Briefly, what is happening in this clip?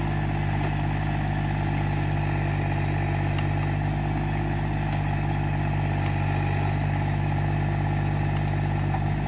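Massey Ferguson GC1710 sub-compact tractor's three-cylinder diesel engine running steadily while its backhoe digs out a tree stump.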